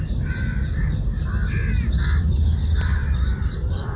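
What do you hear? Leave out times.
Birds calling in the background.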